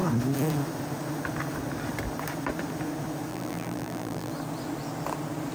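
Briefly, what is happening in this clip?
Wild honeybees buzzing as a steady swarm hum.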